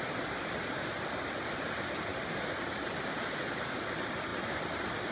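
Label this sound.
river rapids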